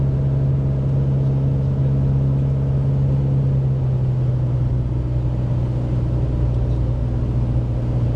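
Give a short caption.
Mooney M20J's four-cylinder Lycoming IO-360 engine and propeller heard inside the cabin on final approach.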